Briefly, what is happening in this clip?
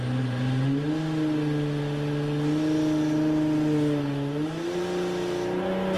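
Nissan R35 GT-R engine revving on a chassis dyno.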